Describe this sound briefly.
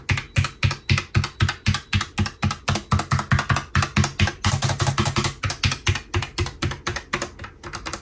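Typing on a Logitech MX Mechanical Mini keyboard with Tactile Quiet (brown) switches.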